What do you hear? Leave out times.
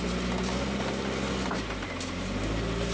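GAZelle light truck's engine pulling away, heard from inside the cab.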